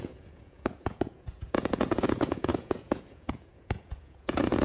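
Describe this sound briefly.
Daytime aerial fireworks shells bursting overhead.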